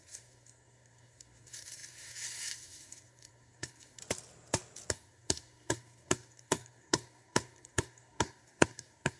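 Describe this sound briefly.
Wooden baton striking the spine of a knife driven into a tough old pine root to split it.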